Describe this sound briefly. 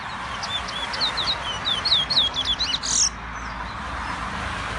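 Small caged songbird singing in runs of rapid, high chirping notes.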